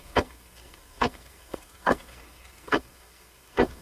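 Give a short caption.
Computerized embroidery machine starting to stitch.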